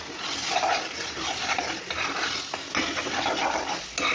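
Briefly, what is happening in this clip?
A spatula stirring grated papaya halwa as it bubbles in ghee and sugar syrup in a non-stick kadai, with a soft sizzle throughout.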